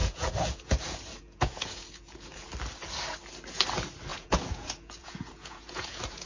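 Hands smoothing and patting the plastic cover film of a diamond-painting canvas: soft crinkling with irregular light taps and clicks, a couple of them sharper near one and a half and four and a half seconds in.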